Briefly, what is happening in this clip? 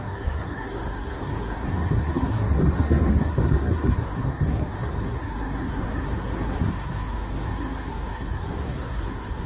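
A vehicle engine running steadily at low speed, with wind rumbling on the microphone.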